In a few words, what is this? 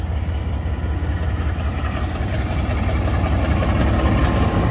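diesel locomotive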